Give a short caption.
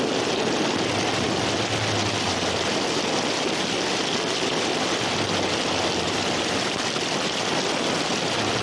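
Storm wind rising and falling in gusts.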